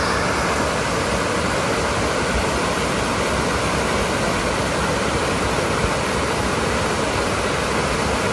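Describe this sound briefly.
Creek water pouring over a low rocky cascade at a heavy flow: a steady, even rush of falling water.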